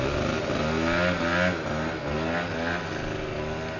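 Small motor scooter engine revving as the scooter pulls away, its pitch rising and falling with the throttle and getting a little quieter near the end as it rides off.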